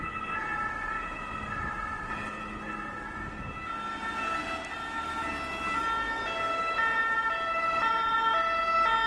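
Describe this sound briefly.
Road traffic and a vehicle's engine revving up as it passes.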